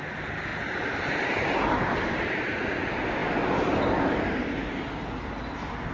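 Street traffic: the road noise of a passing vehicle swells to a peak in the middle and fades again.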